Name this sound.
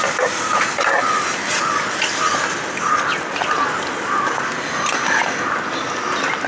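pouring and stirring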